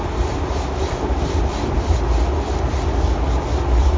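Felt whiteboard duster rubbing back and forth over a whiteboard, wiping off marker writing in quick, even strokes of about three a second, over a steady low hum.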